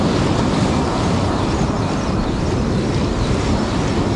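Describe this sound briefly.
Ocean surf breaking on a beach, with wind buffeting the microphone.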